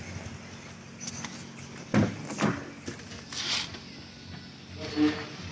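A Proton Satria Neo's car door being opened: two sharp clicks of the handle and latch about half a second apart, then softer knocks as the door swings open.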